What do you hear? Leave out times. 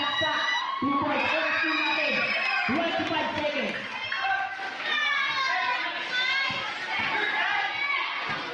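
A crowd of spectators, many of them children, shouting and cheering over one another, loud and without a break.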